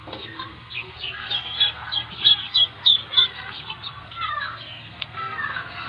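Many ducklings peeping together, short high falling calls overlapping. A quick run of loud peeps comes near the middle, then a few longer, lower falling calls.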